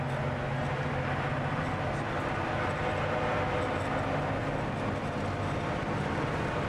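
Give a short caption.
Napier Deltic two-stroke engines of a Class 55 Deltic locomotive running steadily under way, heard from inside the cab, with a loud, even drone and rail running noise.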